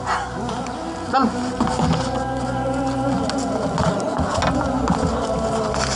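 A faint steady buzzing like a flying insect, under scattered short clicks and scuffs of people moving. A single shouted word comes about a second in.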